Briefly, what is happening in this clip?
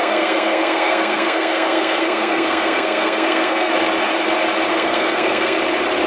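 Metal lathe running steadily at 970 RPM, a constant-pitch hum under a hiss, while a carbide insert tool takes a turning pass along a steel taper.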